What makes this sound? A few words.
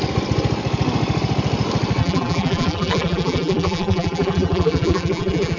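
motorcycle engine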